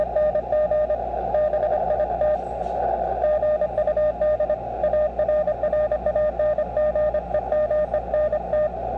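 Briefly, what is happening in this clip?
Morse code (CW) signal on the 20-metre amateur band heard from a Xiegu X6100 transceiver's speaker: a single tone of about 600 Hz keyed on and off at around 24–25 words per minute, over a steady hiss of band noise.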